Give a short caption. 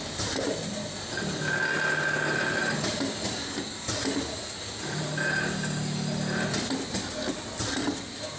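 Automatic powder filling machine running its dosing cycle.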